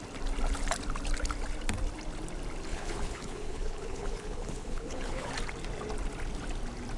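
Kayak paddling: water splashing and trickling off the paddle blades with each stroke, over a low rumble of wind on the microphone.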